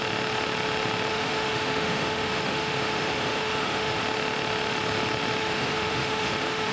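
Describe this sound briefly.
Steady cockpit noise of an Embraer Legacy 600 business jet taxiing on idling turbofan engines.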